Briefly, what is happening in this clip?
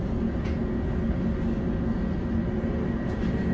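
Steady interior hum and rumble of a class 710 electric multiple unit.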